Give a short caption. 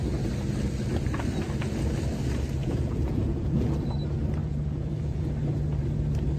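Car engine running as the car drives over a dirt road, heard from inside the cabin with rumbling road noise.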